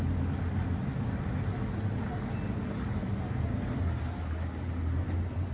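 Four Mercury 600 V12 outboard engines running together at low speed, a steady deep rumble with water noise around the hulls.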